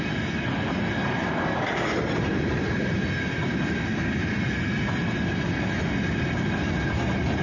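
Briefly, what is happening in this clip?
Wagons of a long freight train rolling past close by: a steady rumble and clatter of steel wheels on the rails, with a faint high wheel squeal.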